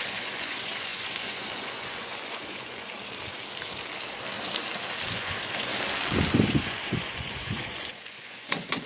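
Wood fire crackling in a portable fire pit: a steady hiss with small crackles, then a run of sharper pops over the last two seconds.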